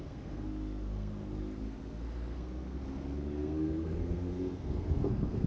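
Car engine accelerating as the car pulls away, its pitch rising steadily, heard from a camera on the car's roof, with a few low thumps near the end.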